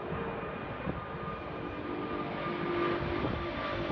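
An Airbus A380's four Rolls-Royce Trent 900 turbofans climbing out after takeoff. A steady jet roar with a few held tones in it, growing a little louder from about three seconds in.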